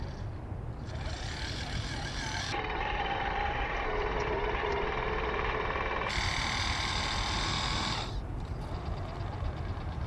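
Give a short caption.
Electric motor and gear drive of an Axial SCX10 III RC crawler whining as it crawls through sand, over a steady low rumble. The sound changes abruptly a few times.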